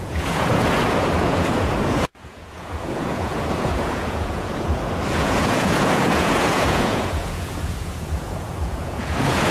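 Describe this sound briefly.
Small waves washing onto a sandy shore.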